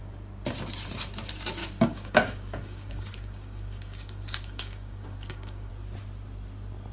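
Paper stickers being handled: a second or two of crinkling and rustling, then two light clicks a little later, over a faint steady low hum.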